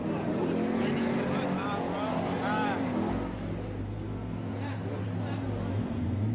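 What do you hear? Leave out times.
Car tyres squealing in a long burnout, with the engine running underneath and a crowd shouting.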